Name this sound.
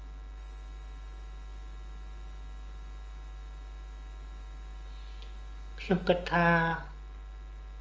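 mains hum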